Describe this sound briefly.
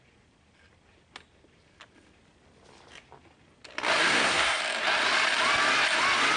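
Power drill driving a Lenox metal-cutting hole saw into a Ford 8N tractor's cast-iron bell housing.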